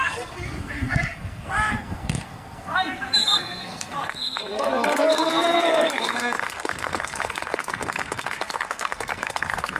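Referee's whistle at full time, a short blast about three and a half seconds in and a longer one after it, among players' shouts. Clapping from spectators and players follows and runs on.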